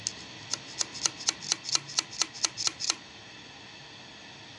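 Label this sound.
sewing machine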